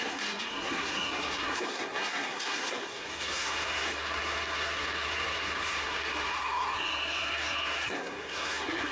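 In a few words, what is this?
garbage truck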